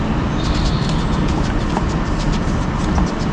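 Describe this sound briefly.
Squirrel at a tray feeder close by.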